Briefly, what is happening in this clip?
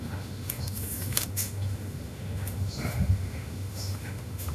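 Scattered light clicks and scrapes of hands handling a 1:18 diecast model car while its front hood is freed and lifted open, over a steady low hum.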